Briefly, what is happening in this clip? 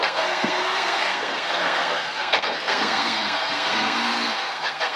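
Volvo 740 rally car's engine under hard load, heard from inside the stripped cabin.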